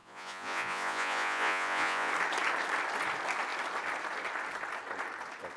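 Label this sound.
applause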